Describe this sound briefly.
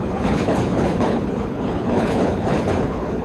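Vintage R33 subway train running on the rails, its wheels clicking over rail joints.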